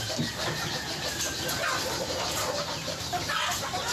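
Mixed-breed chickens clucking in a pen, with a couple of short sharp calls about two and three and a half seconds in.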